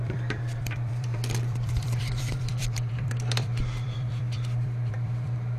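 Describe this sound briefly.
A toilet tank-to-bowl bolt and nut being worked loose by hand under the tank.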